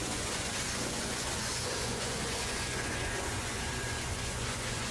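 Wind buffeting the microphone: a steady rushing noise with a fluttering low rumble.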